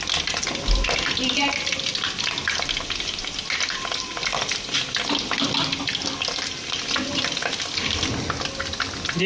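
Spring rolls deep-frying in hot oil, sizzling steadily with many sharp crackles and pops as more rolls are laid into the oil.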